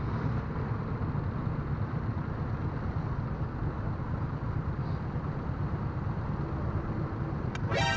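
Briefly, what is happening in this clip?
Steady low rumble of a motorcycle engine and surrounding road traffic while riding slowly through congested traffic.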